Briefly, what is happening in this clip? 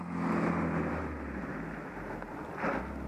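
A rally car's engine, at high revs, passing close on a gravel stage.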